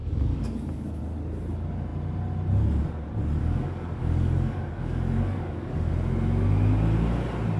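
EZ-GO golf cart's gas engine running on choke just after a cold start, held on the gas pedal, its speed rising and falling.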